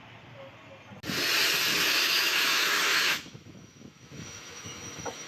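Loud hiss of steam from a steam locomotive setting off, with the cylinder drain cocks blowing. It starts abruptly about a second in and cuts off about two seconds later, leaving quieter steam noise and a short puff near the end.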